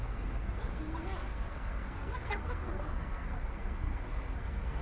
Fuzhou Road, Shanghai - Bells
In the corner, Traffic Sound, Binaural recording, Zoom H6+ Soundman OKM II